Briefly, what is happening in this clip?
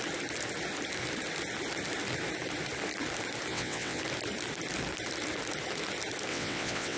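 Sleet and light rain falling steadily, with many small scattered ticks of drops.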